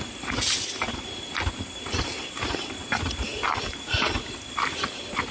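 Footsteps of a person walking on a dirt footpath: soft, faint thuds at about two steps a second, with a few sharper scuffs.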